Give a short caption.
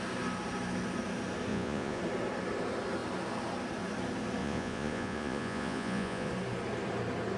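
CrossCountry Voyager diesel multiple unit running close by at a station platform: its underfloor diesel engines give a steady hum whose pitch shifts a few times, along with rail and wheel noise.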